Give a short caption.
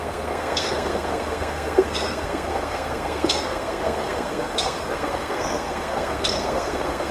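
Rocky mountain stream flowing steadily.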